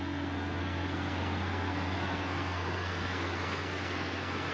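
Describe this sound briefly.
Road traffic: motor vehicles passing over a steady low engine hum.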